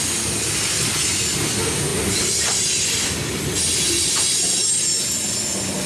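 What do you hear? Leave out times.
Covered hopper cars of a freight train rolling past: a steady rumble of steel wheels on rail.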